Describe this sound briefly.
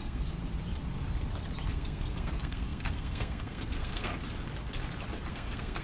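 Rain falling and pattering.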